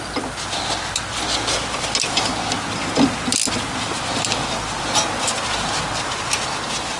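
A few scattered metallic clicks and clinks of a socket and wrench being handled at a car's front brake caliper, with a short rustle about three and a half seconds in, over a steady low background hum.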